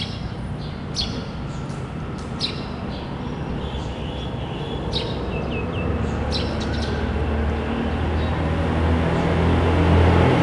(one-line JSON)
{"title": "Wenchang Rd., Taitung City - Birds singing", "date": "2014-09-08 06:40:00", "description": "Birds singing, Traffic Sound, Morning streets\nZoom H2n MS+XY", "latitude": "22.79", "longitude": "121.13", "altitude": "44", "timezone": "Asia/Taipei"}